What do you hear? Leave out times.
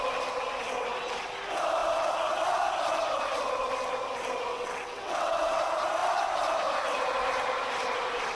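Football stadium crowd chanting in unison.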